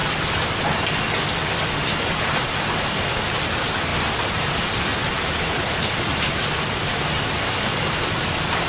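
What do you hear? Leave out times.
Heavy rain falling steadily: a dense, even hiss with scattered drop ticks.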